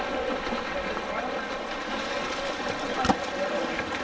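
Water polo game in the pool: steady splashing water with distant, indistinct voices, and one sharp smack about three seconds in.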